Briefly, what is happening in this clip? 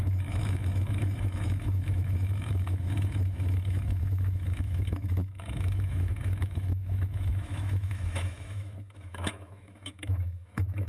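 Steady low rumble of wind and road vibration picked up by a bicycle's seat-post-mounted GoPro Hero 2 in its housing while riding through city traffic.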